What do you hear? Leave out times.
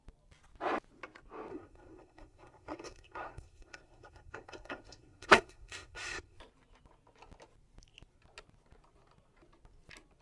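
Small screwdriver turning out the case screws of a TP-Link TL-SG3210XHP-M2 switch, with scattered small clicks, scrapes and handling knocks.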